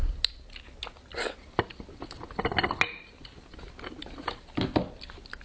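Close-up eating sounds: marrow being sucked out of roasted beef bone sections and chewed, in scattered short clicks and smacks, with a louder cluster about two and a half seconds in and another about four and a half seconds in.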